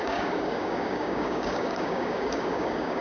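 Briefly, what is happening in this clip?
Steady background noise of a room.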